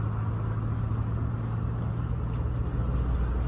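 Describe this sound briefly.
Bus engine pulling hard at full throttle: a steady low engine drone holding its pitch, over road and tyre noise, heard from on board.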